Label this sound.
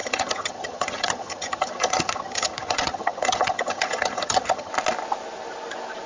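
cube pieces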